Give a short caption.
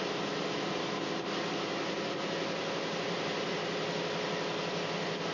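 Mark VII Aquajet GT-98 touchless car wash machine running steadily: a constant rushing noise with a steady motor whine underneath.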